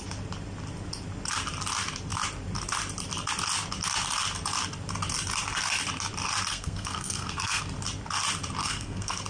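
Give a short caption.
A plastic 3x3 Rubik's cube being turned by hand.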